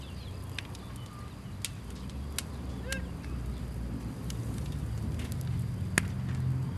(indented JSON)
{
  "title": "Parque Dos Bravos, R. Dr. Alfredo da Silva Sampaio, São Bento, Portugal - Echoes",
  "date": "2019-08-11 12:09:00",
  "description": "Echo in space as they made a bonfire to burn leaves and pruning waste.",
  "latitude": "38.66",
  "longitude": "-27.20",
  "altitude": "88",
  "timezone": "Atlantic/Azores"
}